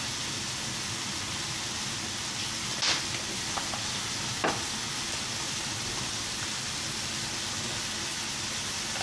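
Small fried fish and chillies sizzling steadily in a wok over a gas burner, with two sharp knocks, about three seconds and about four and a half seconds in.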